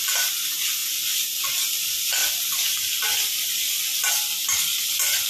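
Diced vegetables and peas sizzling in hot oil in a stainless steel kadai while a steel slotted spatula stirs them. The sizzle is a steady hiss, broken by about eight sharp, irregular scrapes of the spatula against the pan.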